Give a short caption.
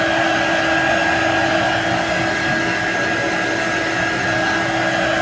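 Hand-held dryer blowing steadily, drying freshly applied chalk paste on a tin bucket.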